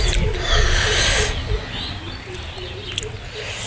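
Low rumble of wind and handling on a phone's microphone as it pans, fading after about a second and a half, with a faint chirp repeating about four times a second and a few light clicks.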